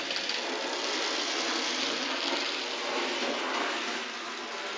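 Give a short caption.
Bachmann Rusty narrow-gauge (HOn30) model locomotive whirring as its small electric motor hauls a short train of trucks around the track, louder in two spells as it passes close, with a few sharp clicks.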